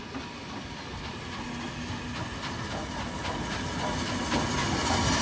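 BR Standard Class 4MT 4-6-0 steam locomotive drawing into a station, its wheels clicking over the rail joints and growing steadily louder. Near the end a loud rush of steam hiss comes as the engine passes right underneath.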